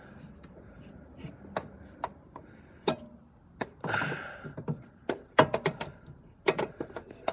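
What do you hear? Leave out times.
Old starter motor from a 2011 Jeep Grand Cherokee being handled and worked around the engine block and mounting bracket: scattered metallic clicks and knocks, coming in clusters, with a few short soft noisy bursts between them.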